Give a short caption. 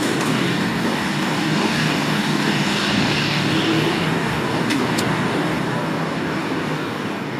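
A car driving past and away down a street.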